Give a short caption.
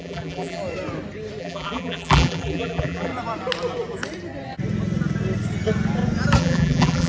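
Volleyball rally.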